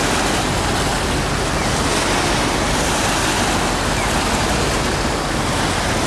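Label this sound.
waves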